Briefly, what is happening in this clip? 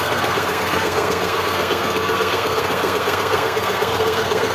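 Walk-behind power tiller's single-cylinder diesel engine running steadily at a constant level while the tiller is driven along.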